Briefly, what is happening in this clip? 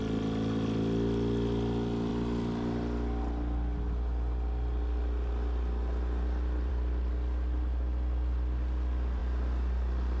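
Outboard motor on a Crestliner 1650 Fish Hawk aluminium fishing boat running under power during a speed test.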